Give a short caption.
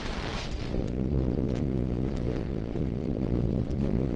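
Wind buffeting the microphone of a skier's camera during a fast run, a loud steady rumble. Over it, skis hiss and scrape on the snow.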